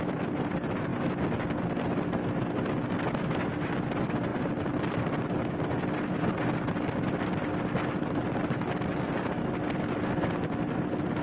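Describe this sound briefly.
Motorboat's outboard engine running steadily at cruising speed, with wind buffeting the microphone and water rushing past the hull.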